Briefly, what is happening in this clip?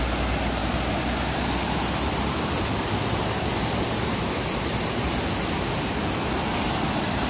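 Mountain creek rushing over rock steps in a waterfall cascade: a steady, even rush of water.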